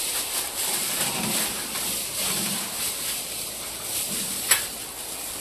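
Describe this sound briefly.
Outdoor ambience: a steady high hiss that swells and fades a little.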